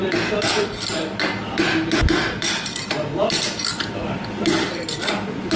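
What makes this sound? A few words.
hammer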